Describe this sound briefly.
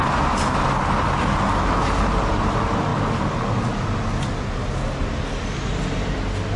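Road traffic on a town street.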